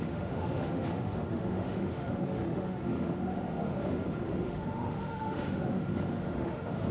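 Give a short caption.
Alstom Citadis tram running on street track, heard from the driver's cab: a steady rumble of wheels on rail with a steady high electric whine.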